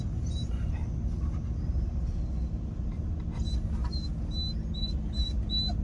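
Steady low rumble of a vehicle's engine and tyres, heard from inside the cab as it rolls slowly. In the second half there is a run of short, high chirps repeating about twice a second.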